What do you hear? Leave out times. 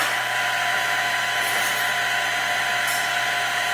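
Printrbot Play 3D printer running: a steady high whine from its fan-cooled print head and motors, with a few faint ticks.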